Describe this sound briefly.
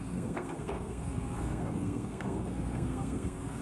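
Diesel engine of a loaded 12-wheel dump truck running as it manoeuvres slowly, a steady drone with a hum that fades in and out.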